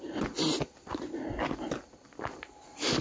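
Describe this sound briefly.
Footsteps crunching on a gravelly dirt trail, with a couple of sharper knocks where a foot strikes rock.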